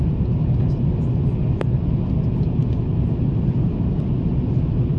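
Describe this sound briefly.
Steady low drone of an airliner cabin in flight: jet engines and rushing airflow heard from a window seat over the wing.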